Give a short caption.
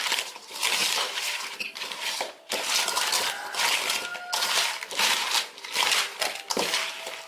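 Hands mixing chunks of raw pork with sauce in a metal bowl.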